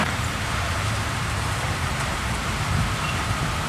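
Street traffic noise that drops off suddenly a quarter-second in. After that there is a faint, steady hum of distant traffic, with a low rumble underneath.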